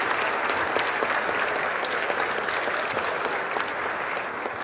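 Applause from a small group clapping their hands, an even patter of many claps that slowly tapers off toward the end.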